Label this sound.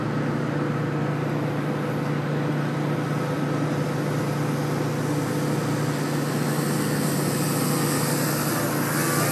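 RC airplane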